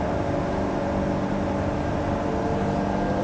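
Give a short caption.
Interior of a Walkers A-series electric multiple unit pulling away from a station: steady electrical hum and running noise.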